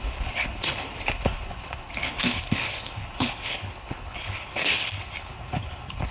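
Dry wooden branches cracking sharply four times, a couple of seconds apart, as they are broken up by hand.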